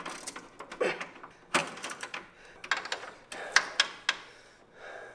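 Metal tool clatter: a wrench being handled and worked against a brake line fitting, giving a string of irregular sharp clicks and short scrapes.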